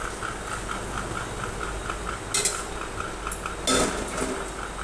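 Steel kitchen vessels clinking twice, about two and a half seconds in and again near four seconds, over a faint, fast, steady ticking.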